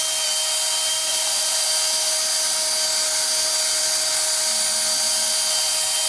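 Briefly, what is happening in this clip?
Cordless variable-speed drill spinning a foam buffing pad against a faded plastic headlight lens, working in an abrasive polishing compound.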